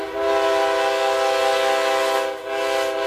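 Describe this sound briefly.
Air horn of an approaching CSX freight diesel locomotive sounding a series of long blasts with short breaks, a chord of several steady notes, over the low rumble of the train.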